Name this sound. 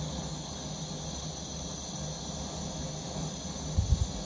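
insects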